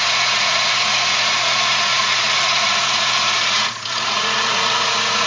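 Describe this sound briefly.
Miniature two-cylinder slide-valve steam engine, a copy of the Cheddar Models Gemini, running steadily at speed on compressed air at 25 psi.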